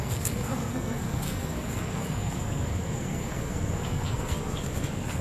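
Insects trilling steadily at one high pitch over a low rumble, with a few faint rustles.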